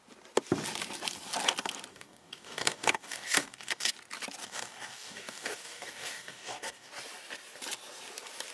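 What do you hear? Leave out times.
Packing tape being slit and torn, cardboard box flaps pulled open, and plastic bubble wrap crinkling and crackling as it is handled.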